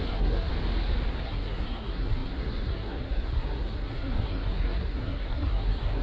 In the temple plaza, Birdsong, Traffic Sound, Sound of the waves